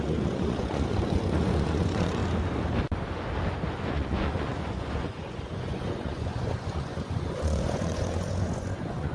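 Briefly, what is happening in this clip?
Steady rumble and wind noise of a moving road vehicle.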